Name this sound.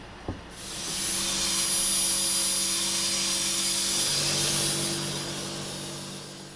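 fogger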